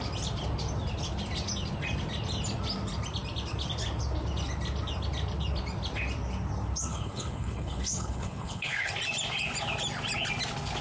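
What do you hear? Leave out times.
Olive-backed sunbirds chirping at a trap cage in quick high calls.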